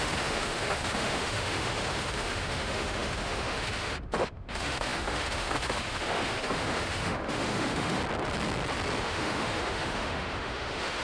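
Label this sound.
wind noise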